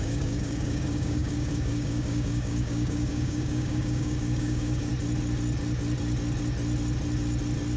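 Built street-port 13B twin-rotor engine of a single-turbo Mazda RX-7 FD running steadily, heard from inside the engine bay beside the BorgWarner turbo and its pod air filter: a steady hum over a lot of hiss.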